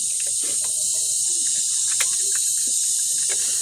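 Scattered light clicks and clinks of hand tools on a motor scooter's front fork and handlebar area, over a steady high-pitched insect drone.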